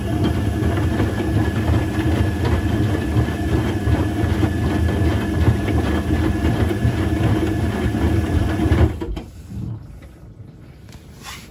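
Electrolux EWC1050 washing machine's drum motor turning the drum during a hot cotton wash, running steadily with a fast even clatter. It stops abruptly about eight and a half seconds in, at the pause before the drum reverses, and a short knock follows near the end.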